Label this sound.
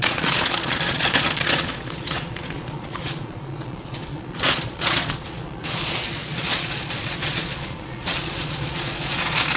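plastic bag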